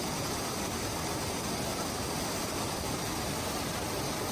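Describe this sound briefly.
Mountain stream rushing over rocks, a steady hiss of running water.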